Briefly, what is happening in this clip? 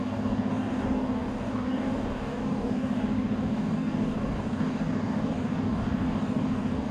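Freightliner Cascadia semi truck's diesel engine running steadily, an even hum that holds the same pitch throughout.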